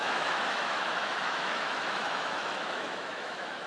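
Large theatre audience laughing and applauding after a punchline. It swells at the start, holds, and eases slowly near the end.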